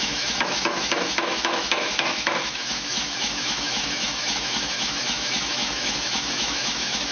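Power hammer striking hot steel in a quick run of blows for about two seconds, roughly six or seven a second, then stopping. A steady machine drone runs underneath throughout.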